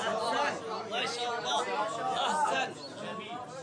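Several men's voices overlapping.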